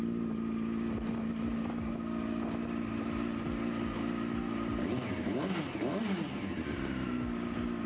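Yamaha YZF-R6 600 cc inline-four engine running steadily at idle, blipped twice a little past halfway so the pitch rises and falls quickly, then settling back to idle.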